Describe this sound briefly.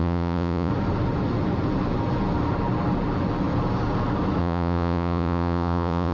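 Piper M600's Pratt & Whitney PT6A turboprop engine and propeller heard from inside the cockpit while the aircraft rolls along the runway: a steady low rumble.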